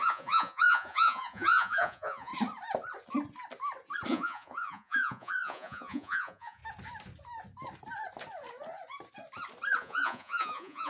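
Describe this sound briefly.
Three-week-old puppies playing.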